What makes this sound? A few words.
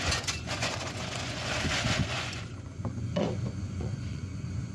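plastic bag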